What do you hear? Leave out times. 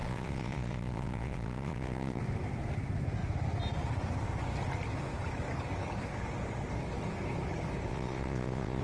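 Rainwater running into a curb-side drain inlet through its metal grate, with splashing as a hand clears trash from the bars. A steady low noise of street traffic runs underneath.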